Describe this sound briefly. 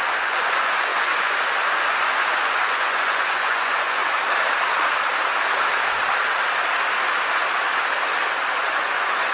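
Steady rush of a waterfall's falling water, unbroken throughout, with a few faint low thumps here and there.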